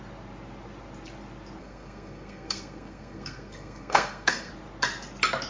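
Mussel shells and cutlery clicking against plates and the serving tray as people eat steamed mussels: a single click about halfway through, then a quick run of five or six sharp clicks near the end.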